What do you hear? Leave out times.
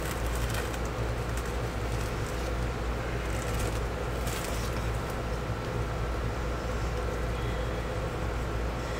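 Steady low room hum with faint, scattered rustling and handling noises as gloved fingers dab and smear wet paint along a canvas edge.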